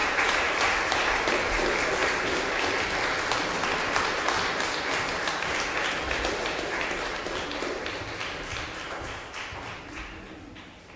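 Audience applauding, dense clapping that thins out and fades away over the last few seconds.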